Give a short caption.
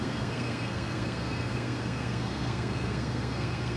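Steady low rumble and hum of room tone, with faint steady high-pitched tones above it and no distinct events.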